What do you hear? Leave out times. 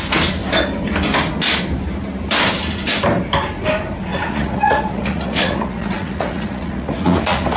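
Irregular knocks and clunks, like doors and fittings, over the steady low hum of a passenger train carriage.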